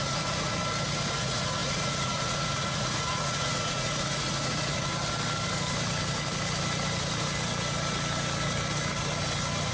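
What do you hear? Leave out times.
Tow-behind flail mower with an 18 hp Briggs & Stratton V-twin engine running steadily while it cuts tall grass, with a steady high whine over the low engine rumble.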